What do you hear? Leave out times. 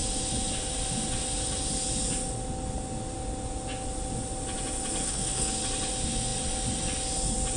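Airbrush spraying paint.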